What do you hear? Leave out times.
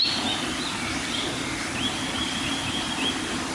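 Male meadow bunting singing.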